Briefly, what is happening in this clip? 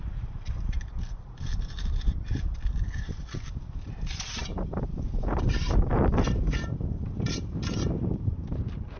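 A trowel scraping and knocking against concrete blocks and mortar in short, irregular strokes, over wind rumbling on the microphone.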